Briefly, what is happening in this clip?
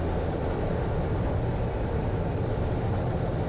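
Cessna 208 Caravan's PT6A turboprop engine and propeller heard inside the cockpit as a steady drone through the flare, touchdown and landing roll.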